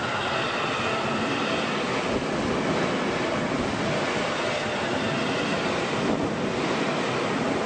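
Seibu Ikebukuro Line electric commuter train running through a level crossing close by, a loud, steady rush of wheels on rail.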